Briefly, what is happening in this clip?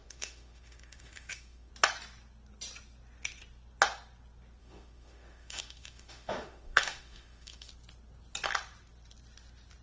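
Balut duck egg's shell being cracked and picked apart by hand.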